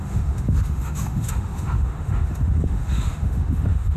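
An English bulldog close to the microphone makes a run of short, irregular breathy noises, over a low rumble of wind on the microphone.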